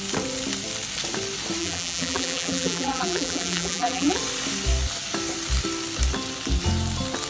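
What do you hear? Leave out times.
Onion, garlic, ginger, green chilli and tomatoes frying in hot oil in a pan, sizzling steadily while being stirred.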